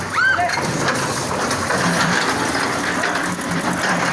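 Tracked excavator's diesel engine running, with clattering and grinding as the machine slides and tips off the side of a low-loader trailer. A brief high-pitched sound about half a second in.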